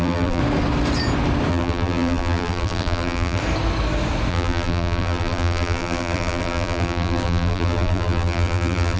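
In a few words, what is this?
excavator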